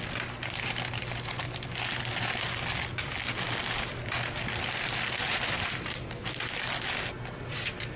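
Plastic bags rustling and crinkling as a clear bag of folded t-shirts is handled and pushed into a plastic mailer bag, in an irregular run of crackles.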